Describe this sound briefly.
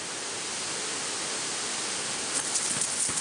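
Steady hiss.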